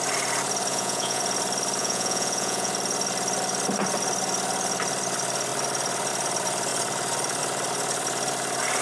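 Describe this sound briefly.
Scroll saw running steadily as its blade cuts through wood.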